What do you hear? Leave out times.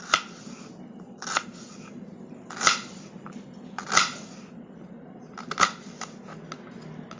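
A knife cutting through an onion.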